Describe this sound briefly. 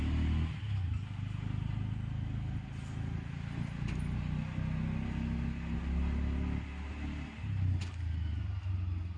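Auto-rickshaw's small engine running, heard from inside the open passenger cabin as a low rumble. Its pitch rises a few times as it pulls away and accelerates through the gears, and it eases off a little later on.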